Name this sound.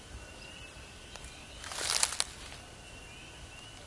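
wetland ambience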